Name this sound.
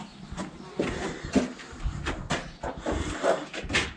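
knocks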